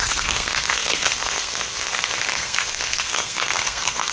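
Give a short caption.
Rain falling steadily, a continuous hiss sprinkled with many sharp drop sounds, with footsteps on wet ground in the first part.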